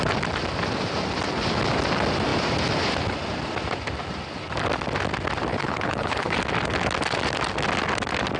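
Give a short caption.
Two motorcycles riding along, their engines running under heavy wind buffeting on the microphone of a moving camera.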